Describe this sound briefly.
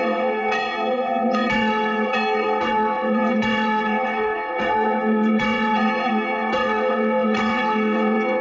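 Two hand-swung church bells ringing together from close by in the belfry.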